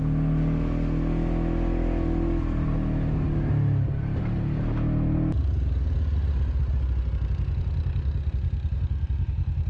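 ATV engine running on a dirt trail, its pitch shifting with the throttle. About halfway through the sound cuts abruptly to a lower engine note with an uneven pulsing, which climbs again as it revs up near the end.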